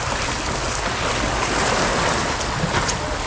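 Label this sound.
wind and surf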